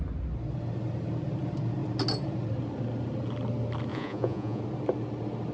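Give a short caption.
Coffee being poured into a cup, with a few light clinks of crockery, over a steady low hum.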